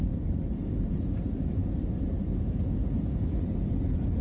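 Steady low rumble of airliner cabin noise: jet engines and airflow heard from inside the passenger cabin during the flight's descent.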